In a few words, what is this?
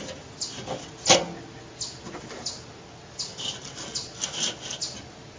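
bird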